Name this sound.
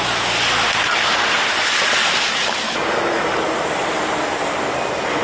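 ambient noise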